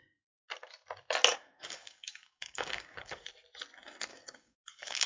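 Beaded costume-jewelry necklaces being handled and laid out: faceted beads clicking and rattling against each other in irregular bursts, with a denser stretch of rattling near the end.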